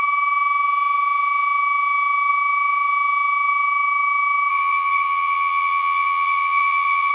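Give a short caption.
Two Sentry F-2 fire sirens sounding together on a steady, unwavering tone: the alert signal of a weekly fire siren test.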